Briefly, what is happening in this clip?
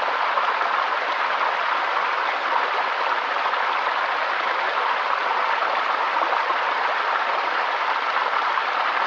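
River water flowing: a steady, even rushing with no distinct splashes or breaks.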